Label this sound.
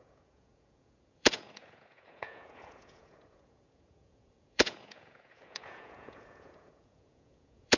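rifle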